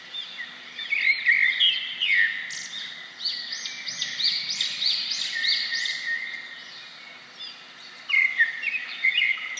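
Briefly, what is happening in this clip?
Birds chirping and singing.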